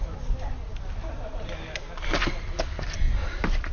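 Hiking boots stepping on rock and loose stones, the footfalls coming closer and louder from about halfway through, over a steady low wind rumble on the microphone.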